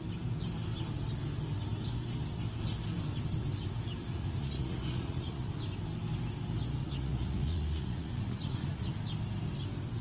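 Steady low hum of distant city traffic, with small birds chirping in short, high, downward-sliding calls scattered throughout.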